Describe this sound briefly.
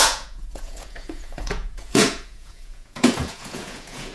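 Plastic shrink-wrap crinkling and tearing as it is pulled off a sealed trading card box, in uneven rustling bursts.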